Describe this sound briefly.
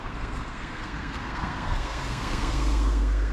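A road vehicle driving past close by.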